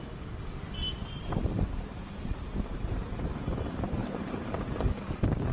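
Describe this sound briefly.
Wind rumbling on the microphone over the steady noise of city street traffic.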